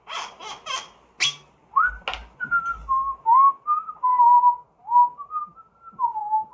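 A person whistling a wandering, unhurried tune. Before the whistling starts, a few short rustling scrapes and a sharp click as a glass bottle's cap is twisted off.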